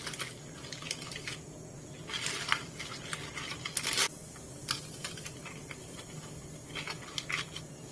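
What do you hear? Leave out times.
Thin plastic zip-lock bag crinkling in short irregular crackles and light clicks as hands fill it with crisp biscuits, lay it flat and run along the zip closure.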